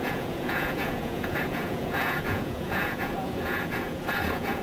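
Steady microphone hiss with a scratchy rubbing that repeats about once every three-quarters of a second, like clothing rubbing against a microphone.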